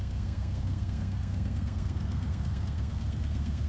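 Classic air-cooled Volkswagen Beetle flat-four engines idling steadily.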